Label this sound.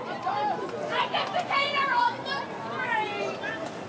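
voices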